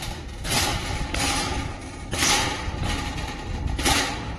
Sound effects > Other
A metal shopping cart rolled down the sidewalk recorded on my phone microphone the OnePlus 12R